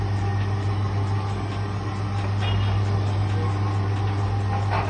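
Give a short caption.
Electric motor of a dough-sheeting roller machine running with a steady low hum.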